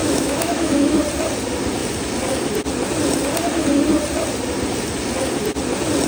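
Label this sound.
bird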